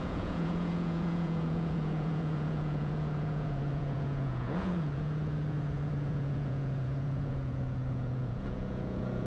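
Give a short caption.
Kawasaki GT 550's air-cooled inline-four engine running steadily at cruising speed.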